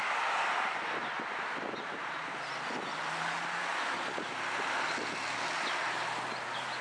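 Road traffic noise: a vehicle going by, loudest about half a second in, over a low steady engine hum.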